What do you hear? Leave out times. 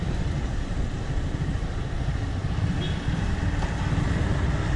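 Road traffic noise from cars and other motor vehicles passing on the road, with a vehicle horn tooting.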